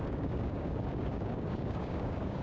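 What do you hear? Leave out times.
Steady, loud rushing noise, heaviest in the low end, with no breaks or distinct events.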